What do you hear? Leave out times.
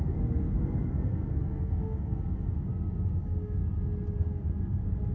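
Inside the cabin of an Airbus A321 landing.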